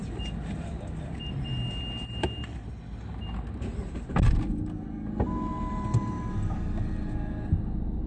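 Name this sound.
car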